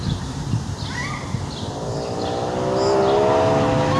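A motor vehicle's engine hum rising in about halfway through and holding steady as it passes, over faint high chirps.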